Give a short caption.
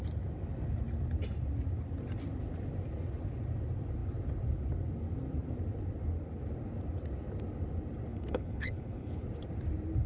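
Steady low rumble of a moving vehicle's cabin.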